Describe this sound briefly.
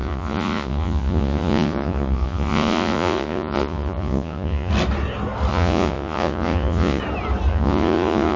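Monster truck engine, a supercharged V8, revving up and down again and again over a heavy low rumble while the truck runs its freestyle.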